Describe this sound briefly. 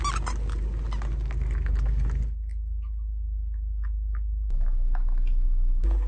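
Car tyre rolling slowly over a small plastic squeeze toy, which squeaks and cracks as it is squashed; after about half the time the tyre rolls onto toothpaste tubes and squashes them, under a steady low rumble from the car.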